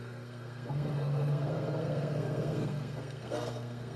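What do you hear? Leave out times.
Electric potter's wheel motor humming as the wheel spins, its hum stepping up and down a few times as the wheel speed changes.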